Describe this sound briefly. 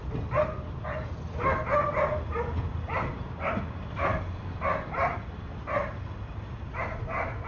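Kurihara Electric Railway electric railcar pulling through.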